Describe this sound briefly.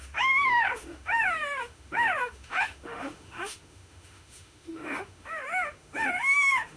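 Newborn Gordon Setter puppies squeaking and whimpering as they nurse: many short, high squeals that rise and fall in pitch, coming thick and overlapping.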